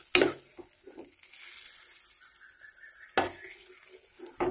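Steel spoon stirring and scraping grated mango pickle in a metal pan on the stove, knocking against the pan several times, with a faint frying hiss in the middle.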